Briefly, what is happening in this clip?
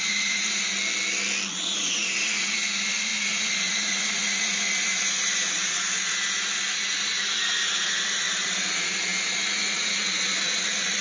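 Harbor Freight angle grinder with a sanding disc, on a CNC gantry, grinding a sheet-metal panel with a steady high whine.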